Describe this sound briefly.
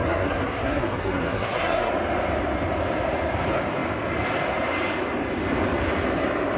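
Boeing 747-400's four jet engines at takeoff thrust during the takeoff roll.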